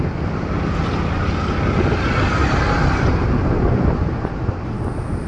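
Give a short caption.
Wind buffeting the microphone over steady road and traffic noise while travelling in a moving vehicle.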